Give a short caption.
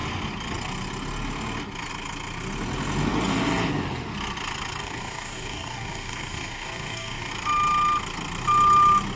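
Mahindra SX backhoe loader's diesel engine running under load as it pushes soil.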